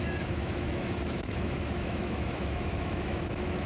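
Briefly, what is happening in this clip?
Bus engine and road noise at highway speed, heard from inside the driver's cab.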